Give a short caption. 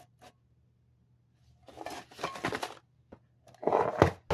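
Hands in thin plastic disposable gloves handling Pringles cans: crinkling rustle and scraping in a series of bursts.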